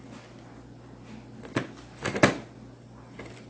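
A bowl knocking against a plastic high-chair tray as a baby handles it: one light knock about one and a half seconds in, then a quick cluster of two or three sharper knocks half a second later.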